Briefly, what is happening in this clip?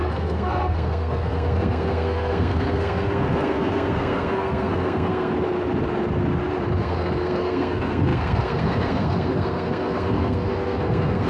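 A road vehicle running steadily, with engine drone and road and wind noise.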